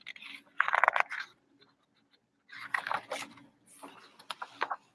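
Stiff glossy pages of a large paperback picture book being turned by hand, crinkling and rustling in three or four short bursts.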